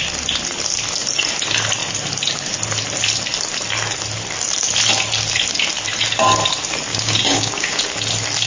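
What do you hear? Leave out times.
Battered banana fritters deep-frying in hot oil in an aluminium wok: a steady, dense crackling sizzle. A metal spatula scrapes against the wok a couple of times as the fritters are turned.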